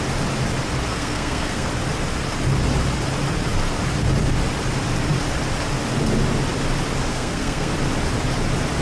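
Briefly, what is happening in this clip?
Steady city rain with distant thunder.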